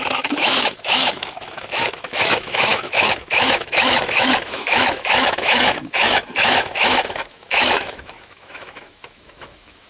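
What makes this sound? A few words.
ice auger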